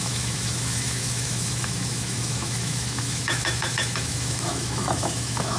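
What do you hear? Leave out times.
Ground meat, sliced hotdogs and mushrooms sizzling in a stainless steel wok while a spatula stirs them.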